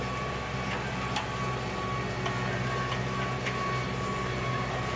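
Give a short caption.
Kubota M7060 tractor's four-cylinder diesel engine running steadily under load while pulling a seven-shank chisel plow through the soil, heard from the cab.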